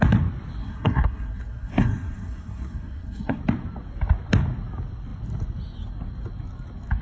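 Aerial firework shells bursting in a string of sharp bangs, irregularly spaced, with several in quick succession near the end.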